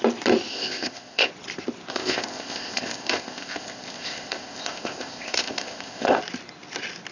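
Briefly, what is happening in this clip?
Light taps, knocks and scrapes of a piece of popcorn being pawed and nudged across a wooden tabletop, scattered and irregular, with a few short brushing sounds of fur rubbing on the wood.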